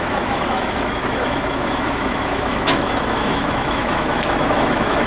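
Heavy transporter truck's diesel engine running steadily at idle, with two sharp clicks about halfway through.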